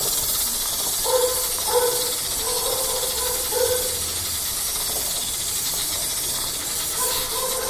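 Motul chain lube aerosol spraying onto a motorcycle drive chain in one long steady hiss, applied to the chain's inner side to reach between the O-rings.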